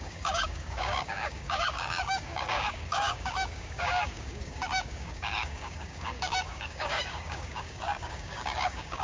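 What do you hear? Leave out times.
A flock of flamingos calling: many short, honking calls overlapping in a continuous chorus.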